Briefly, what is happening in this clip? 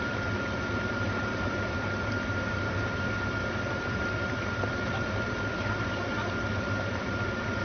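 Pork intestines bubbling hard in a pan of liquid on an electric stove, a steady boiling bubble. A steady high-pitched tone runs beneath it.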